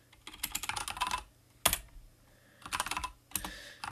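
Typing on a computer keyboard: short bursts of keystrokes, with one harder single key press about one and a half seconds in.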